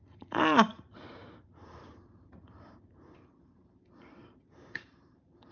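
A woman's short wordless vocal sound, falling in pitch, about half a second in, then soft breathing through the rest, with one small sharp tick about four and a half seconds in.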